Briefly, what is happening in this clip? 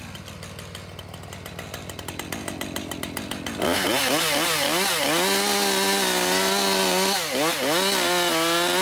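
Husqvarna 550 XP Mark II two-stroke chainsaw cutting eastern white cedar slabs into firewood.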